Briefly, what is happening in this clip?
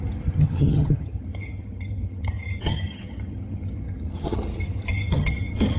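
Metal spoons clinking and scraping against ceramic bowls and plates at a meal, in many small irregular clicks.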